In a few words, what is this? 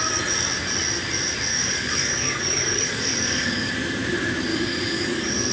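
insect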